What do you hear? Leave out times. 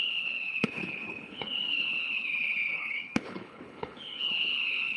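Aerial fireworks display.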